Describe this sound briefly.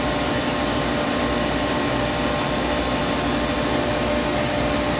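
Camdex rifle case processor running with a steady, even motor hum and whir, with no strokes or clicks from its tool heads.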